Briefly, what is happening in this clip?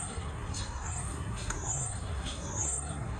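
A songbird calling.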